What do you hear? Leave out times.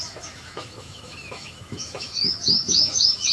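Marker pen writing on a whiteboard: faint strokes and light taps.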